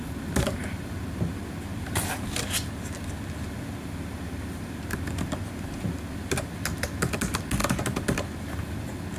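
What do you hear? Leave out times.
Typing on a computer keyboard: short runs of keystrokes separated by pauses.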